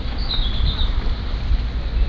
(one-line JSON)
{"title": "漁福漁港, Hsiao Liouciou Island - Small fishing port", "date": "2014-11-01 16:02:00", "description": "Small fishing port, Birds singing", "latitude": "22.35", "longitude": "120.39", "altitude": "7", "timezone": "Asia/Taipei"}